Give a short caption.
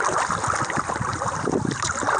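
Paddling an Old Town Discovery 119 canoe through rippled water: irregular splashing and lapping of water at the paddle and hull, with some wind on the microphone.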